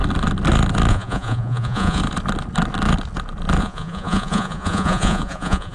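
Bicycle rolling over a gravel road: tyres crunching and the bike rattling, with wind rumbling on the handlebar microphone.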